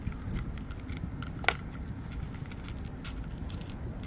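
Cats crunching dry kibble: scattered small crackling clicks, with one sharper click about one and a half seconds in, over a steady low background rumble.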